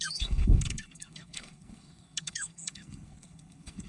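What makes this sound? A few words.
songbird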